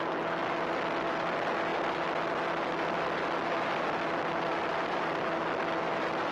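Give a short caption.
Rush of airflow over an RC plane's onboard camera in flight, mixed with the steady drone of its motor and propeller.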